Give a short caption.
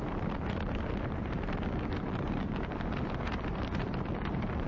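Steady hum of a running vehicle, its pitch drifting slowly up and down.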